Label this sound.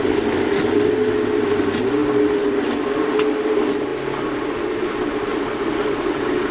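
blender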